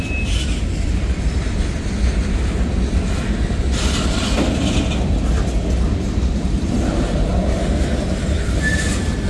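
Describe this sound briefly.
Freight cars of a mixed manifest train rolling past: a steady heavy rumble, with wheels clacking over the rail joints now and then.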